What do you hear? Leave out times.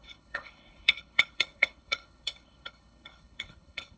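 Dry cornstarch chunks crunching.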